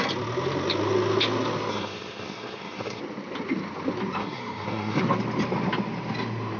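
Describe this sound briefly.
JCB 3DX backhoe loader's diesel engine running steadily as the machine works.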